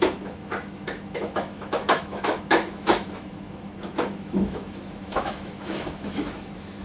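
Irregular clicks and knocks of batteries and metal housing being handled while a battery is fitted into a UPS external battery pack, with a duller thump about two-thirds of the way in, over a steady low hum.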